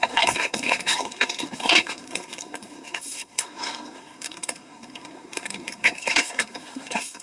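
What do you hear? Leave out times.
Hands handling a wooden art panel with paper stretched over it on a tabletop: scattered taps, knocks and soft rubbing as the paper edges are pressed down and the panel is turned and lifted.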